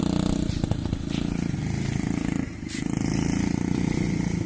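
Quad bike (ATV) engine running steadily, with a brief dip in level a little over halfway through.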